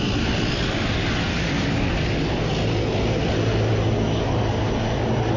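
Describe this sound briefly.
Turboprop airliner engine running steadily on the apron: a loud, even drone with a thin high whine over it.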